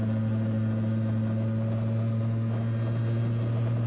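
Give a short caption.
Piaggio Ape 50's small two-stroke single-cylinder engine running at a steady speed, a constant low drone with no change in pitch.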